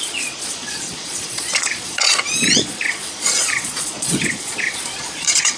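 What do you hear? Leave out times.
Hand work on timber: a few sharp taps and knocks of a steel try square, pencil and tape measure against wooden boards.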